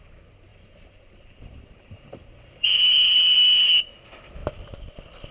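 A signal whistle blown once, a single loud, steady, shrill blast lasting about a second, starting just before the middle. It signals the sailors to start a 'driving only' drill.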